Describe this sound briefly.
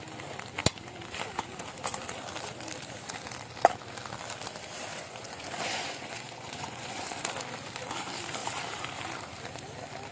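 Eggs sizzling in a stainless steel pot over a wood fire while a metal spoon stirs and scrapes them, with a few sharp clicks of the spoon against the pot.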